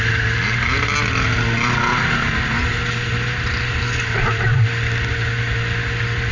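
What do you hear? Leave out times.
Snowmobile engine running under the rider, revving up and down.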